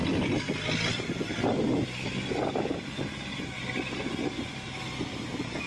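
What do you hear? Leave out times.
Farm machinery engine running steadily, a constant low drone with irregular rumbling bursts over it.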